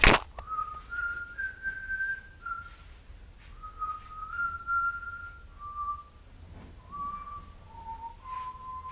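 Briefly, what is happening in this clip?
A man whistling a slow tune, one clear note at a time moving up and down in small steps, with short pauses between phrases.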